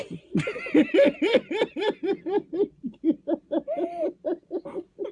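A young child laughing hard in a long, rapid run of high-pitched giggles, about five a second, loudest in the first second and a half.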